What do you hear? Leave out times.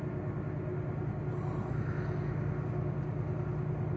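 Steady drone of a Kenworth semi truck cruising at highway speed, heard inside the cab: engine hum and tyre and road noise.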